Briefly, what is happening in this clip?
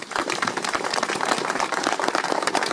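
Audience applauding: dense clapping that starts abruptly and carries on steadily.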